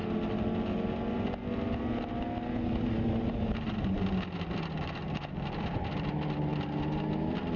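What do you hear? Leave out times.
In-car sound of a Euro Rod race car's engine at racing speed, with wind and road noise. The revs climb slowly along the straights and drop back into the bends, in long swells that repeat several times.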